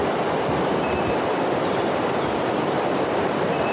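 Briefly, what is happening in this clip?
Mountain river rushing: a steady, even noise of flowing water.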